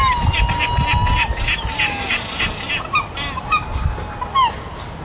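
Gulls calling: long, level wailing calls, a fast run of repeated notes about one and a half seconds in, and short rising yelps around three and a half to four and a half seconds in, with low rumbling underneath.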